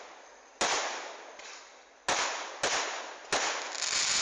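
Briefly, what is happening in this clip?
Fireworks going off.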